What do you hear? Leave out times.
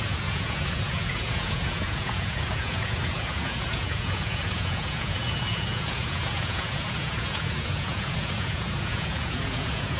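Steady outdoor background hiss with a low rumble underneath.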